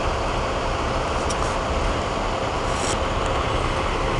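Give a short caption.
Flatbed truck hauling tower-crane mast sections pulling away, its engine a steady low rumble.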